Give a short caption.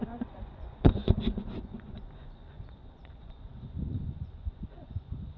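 Wind rumbling on an action camera's microphone.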